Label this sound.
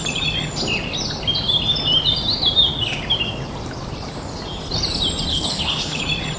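songbird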